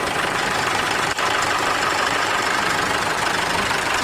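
Mahindra 4500-series 50-horsepower diesel tractor engine running steadily at idle.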